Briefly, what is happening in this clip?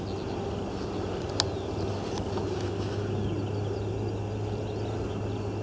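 Open-field ambience: many faint short bird chirps over a steady low hum, with two sharp clicks.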